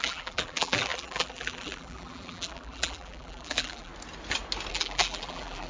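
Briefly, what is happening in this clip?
Metal rack frame rattling and clanking as it is gripped, shifted and carried.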